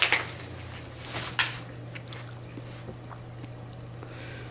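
A dog chewing or nibbling in two short noisy bouts within the first two seconds, then a few faint clicks of its mouth, over a steady low hum.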